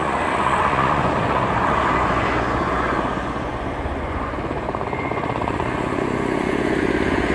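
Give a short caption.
Kamov Ka-52 attack helicopter in flight, its coaxial rotors and engines running steadily. The sound swells and eases a little as the helicopter manoeuvres, with a faint steady whine over the rotor noise.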